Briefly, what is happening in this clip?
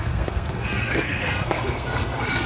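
Children and adults in a crowd talking and calling out, with voices overlapping.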